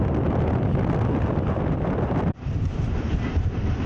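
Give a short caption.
Wind rushing over the microphone outside the window of a moving passenger train, over the train's running noise on the track.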